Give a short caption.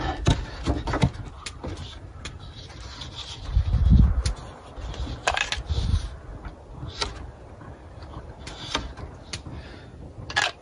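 Scattered, irregular sharp clicks and knocks.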